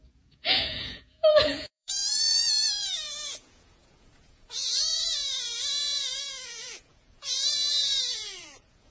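A colorpoint kitten meows three times, long and high-pitched, each call falling in pitch at its end, the middle one the longest. Two brief, louder sounds come before the meows in the first two seconds.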